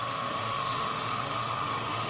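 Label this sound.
nitro engine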